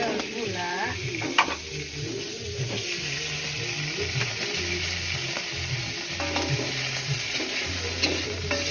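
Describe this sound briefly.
Sea snail and crab pieces sizzling in a little oil in a metal wok. A spatula stirs them, with frequent small scrapes and clicks against the pan.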